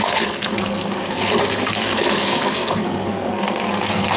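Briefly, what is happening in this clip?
Top-loading washing machine in its wash cycle: water and clothes sloshing and splashing in the drum over a low motor hum.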